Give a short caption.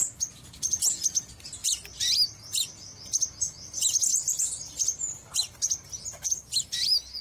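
Crimson sunbird calling in a lure recording: rapid, high-pitched chirps and short trills.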